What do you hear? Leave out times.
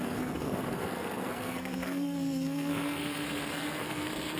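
RDX4 quadcopter's electric motors and propellers buzzing, heard through its onboard camera. Several pitches rise and fall, separating and crossing as the throttle changes through fast, low manoeuvres, over a steady rush of air noise.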